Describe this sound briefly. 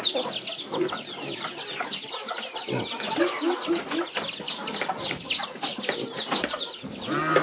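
Chicks peeping rapidly and continuously in high, short chirps, with a hen clucking beneath them.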